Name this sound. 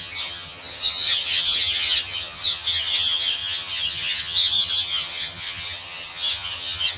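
parakeet flock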